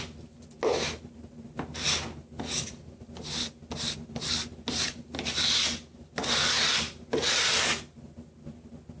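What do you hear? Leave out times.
Irregular scraping and rubbing strokes as wood glue is worked into the kerf cuts of a birch port panel.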